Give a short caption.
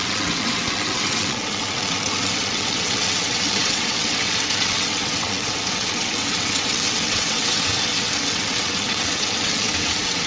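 Chunks of meat and sliced onions frying in a non-stick pan: a steady sizzle, with the spoon now and then knocking and scraping against the pan as the onions are stirred to brown.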